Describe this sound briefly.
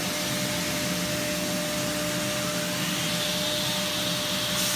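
PADE five-axis CNC router running with its dust extraction blowing steadily.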